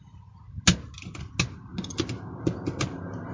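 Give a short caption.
Plastic keycaps of an old Logitech keyboard being prised off with a screwdriver.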